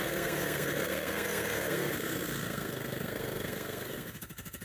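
A Chinese 250cc dirt bike's engine running at a fast idle, then slowing about four seconds in to a slower, even pulsing idle as the carburettor's idle screw is adjusted.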